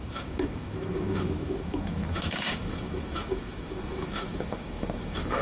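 Light clicks and clinks of small metal fly-tying tools, the loudest a sharp ringing clink about two seconds in.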